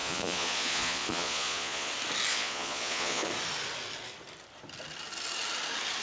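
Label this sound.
poured feed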